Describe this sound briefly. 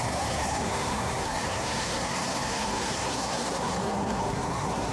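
Braised pork carnitas dropped into hot rendered pork fat in a cast iron skillet.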